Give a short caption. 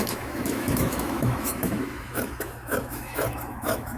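Tailor's scissors cutting through sweatshirt fabric on a wooden table.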